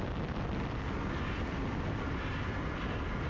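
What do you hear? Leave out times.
Cozy Mark IV pusher canard airplane landing and rolling out on the runway: steady engine, propeller and air-rush noise at an outside-mounted camera.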